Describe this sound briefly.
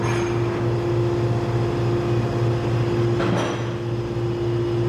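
Takisawa CNC lathe powered up with its spindle stopped, giving a steady low hum with a constant mid-pitched tone.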